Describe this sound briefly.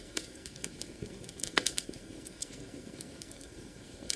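Campfire crackling faintly: sparse, irregular pops and snaps.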